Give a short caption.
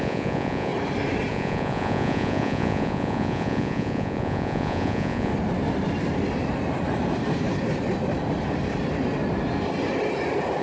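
Loaded freight train of covered hopper cars rolling past close by: a steady rumble of steel wheels on rail, with a repeating clickety-clack of wheels over the rail joints.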